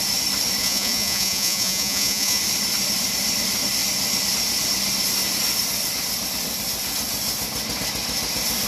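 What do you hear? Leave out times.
A 48-inch vertical wood bandsaw running steadily while a log is fed through it lengthwise, with a dense low drone and a steady high whine.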